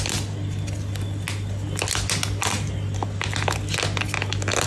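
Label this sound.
candy wrapper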